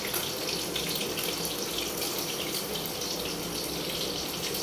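Steady hiss from the stovetop where the fish curry is cooking: the burner and the simmering gravy.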